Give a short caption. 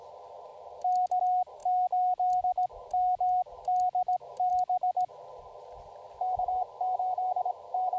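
Morse code (CW) tones from an Elecraft KX2 transceiver. Fainter keyed signals sit in a narrow band of static hiss.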